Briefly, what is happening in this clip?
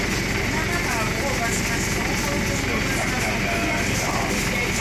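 Interior sound of a Wright StreetLite single-decker bus: its diesel engine runs at idle while the bus stands.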